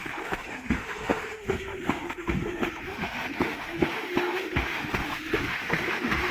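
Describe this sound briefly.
Labrador retriever swimming and paddling hard through shallow water, its legs splashing continuously in quick, irregular slaps.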